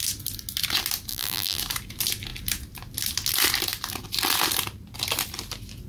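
Foil wrapper of a Pokémon card booster pack crinkling as it is torn open and the cards are pulled out. The crinkling stops about five seconds in.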